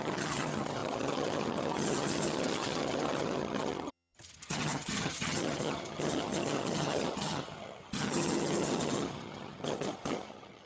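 Aerial fireworks going off in a dense barrage: continuous crackling and rapid bangs, broken by a sudden edit cut to silence about three and a half seconds in, then quick sharp reports resuming, with a louder stretch around seven and a half seconds in and fading toward the end.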